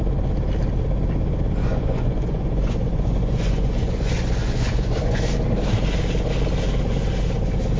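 Steady low hum of a car's engine idling, heard from inside the cabin, with faint chewing noises now and then.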